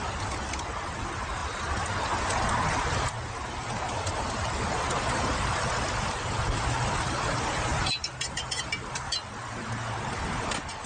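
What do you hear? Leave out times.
Rice and broth for plov simmering in a cast-iron kazan over a fire: a steady rumbling hiss.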